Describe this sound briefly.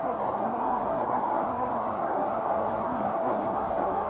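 Steady roar of an Airbus A340-600's four Rolls-Royce Trent 500 engines at climb power just after takeoff, an even rushing noise with no changes.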